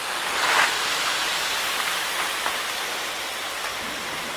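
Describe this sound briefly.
Rain falling steadily during a thunderstorm, an even hiss.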